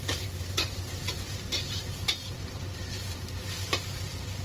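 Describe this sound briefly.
Metal spatula scraping and clacking against a steel wok as egg and greens are stir-fried, over a steady low hum.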